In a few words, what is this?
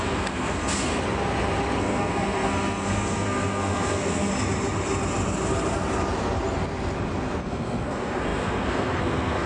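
freight train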